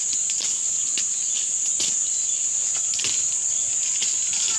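Steady high-pitched drone of insects, with a handful of sharp cracks from the wood fire and its firewood as it is tended.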